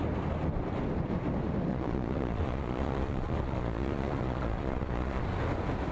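Wind buffeting an action camera's microphone on a moving motorcycle, a loud steady rush, with a low steady hum from the motorcycle beneath it.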